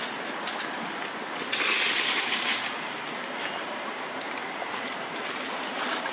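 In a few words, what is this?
rustling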